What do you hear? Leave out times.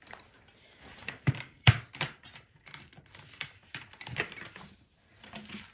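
Scattered plastic clicks and knocks as a Dyson Ball Animal 2's clear dust bin is handled and opened.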